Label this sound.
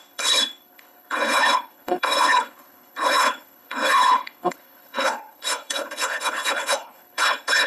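file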